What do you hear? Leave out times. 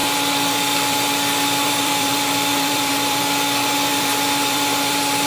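Steady hiss of a TIG welding arc laying a root pass on carbon steel pipe with laywire filler, with two steady humming tones underneath.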